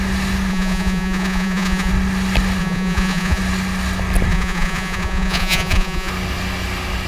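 Small motorboat running at speed: a steady engine drone over rushing water and spray from the wake, with a few sharp slaps of the hull on the waves, the loudest about five and a half seconds in.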